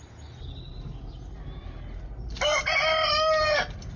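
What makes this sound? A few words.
rooster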